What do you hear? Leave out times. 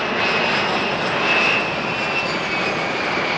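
Jet engines of a KC-135 tanker and three A-10 Thunderbolt II jets passing overhead in formation.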